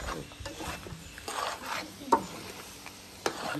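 Goat tripe sizzling as it fries in massalé in a pot, stirred and scraped with a spoon, with a sharp knock a little over two seconds in.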